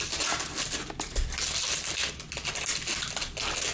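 Wrapping being handled at a table: a run of irregular crinkling and rustling with short sharp crackles.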